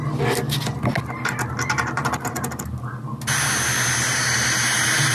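Small light clicks and taps of tools and phone parts being handled during a phone repair, one sharper tap about a second in; a steady hiss starts abruptly near three and a half seconds in.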